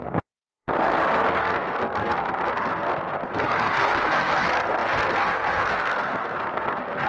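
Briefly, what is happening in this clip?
Outdoor wind buffeting the microphone, a steady rushing noise.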